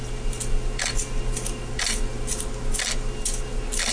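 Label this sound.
clock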